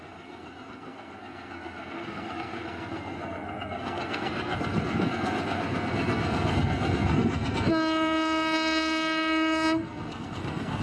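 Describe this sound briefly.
Indian Railways diesel locomotive hauling a passenger train.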